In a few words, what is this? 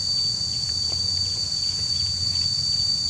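insects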